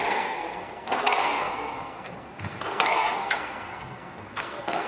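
A squash ball struck with a racket and hitting the court walls, several sharp strikes about one to two seconds apart, each with a long echo that dies away.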